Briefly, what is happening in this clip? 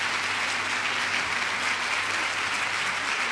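A large theatre audience applauding steadily at the close of an orchestral performance.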